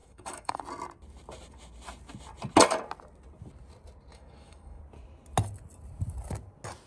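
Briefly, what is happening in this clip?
Flat screwdriver scraping and prying at rusted screws on the steel badge plate of a JAWA motorcycle fuel tank: a run of sharp metal clicks, knocks and scrapes.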